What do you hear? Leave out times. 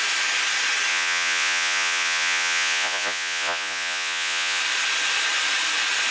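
Plunge-cut track saw running along its guide rail through birch plywood: a steady hiss of sawing with a high, even motor whine.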